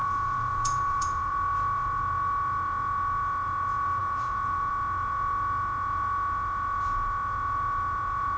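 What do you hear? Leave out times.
A steady, high-pitched electrical whine with a low hum beneath it.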